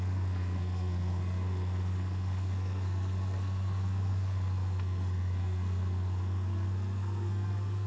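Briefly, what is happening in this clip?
Komatsu D58E crawler bulldozer's diesel engine running steadily under load as the dozer pushes dirt, a deep, even hum.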